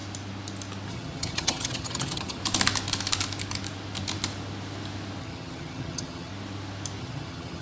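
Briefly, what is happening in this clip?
Typing on a low-profile computer keyboard.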